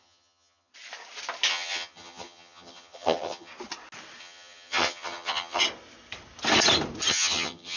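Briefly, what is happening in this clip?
Cordless drill-driver running in bursts, turning sheet-metal screws on a gas furnace cabinet, with metal clinks and rattles between the runs.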